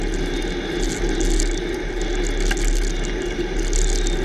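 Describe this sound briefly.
Wind buffeting the microphone of a camera mounted low on a moving bicycle, a steady loud rumble that swells and dips, with the tyre rolling on coarse asphalt.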